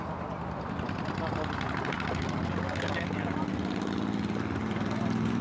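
An engine with a fast, even pulsing beat grows louder about a second in and keeps going.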